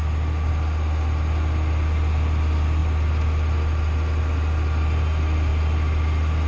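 John Deere 7800 tractor's six-cylinder turbo-diesel engine running at a steady pace, heard from inside the cab as an even low drone.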